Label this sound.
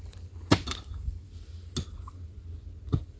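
knocking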